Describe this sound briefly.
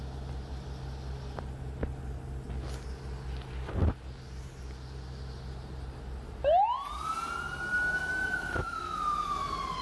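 A Seattle Fire Department Medic One ambulance idles with a low, steady engine hum.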